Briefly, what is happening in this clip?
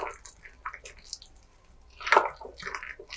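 Thick ground urad dal vada batter being worked by hand in a glass bowl: irregular wet squelches.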